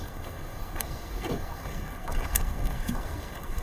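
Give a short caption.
Steady low rumble of wind and water around a small open boat, with scattered small clicks and knocks as a fish is filleted on board.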